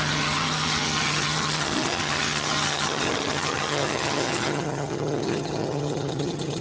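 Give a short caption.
Harley-Davidson V-Rod Destroyer drag motorcycles' V-twin engines running steadily.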